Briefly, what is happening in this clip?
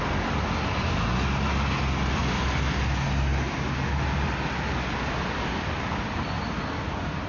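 Road traffic: a steady low rumble of passing cars.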